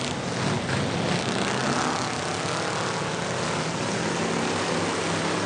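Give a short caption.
Several cruiser-class dirt track race cars' engines running together, pitch rising and falling as cars rev through the turns and pass by.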